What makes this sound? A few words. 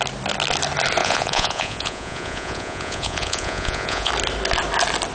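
foil wrapper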